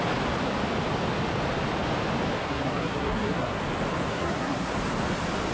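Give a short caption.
Mountain stream rushing over granite boulders and through small cascades, a steady loud rush of water.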